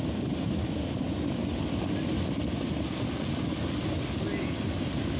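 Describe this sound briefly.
Flash-flood debris flow of mud and tangled wood moving down a rocky creek bed: a steady, loud low rumble.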